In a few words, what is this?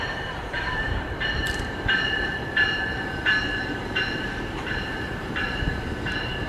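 locomotive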